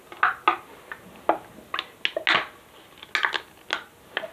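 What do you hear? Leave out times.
Drink can being crushed and squeezed by hand.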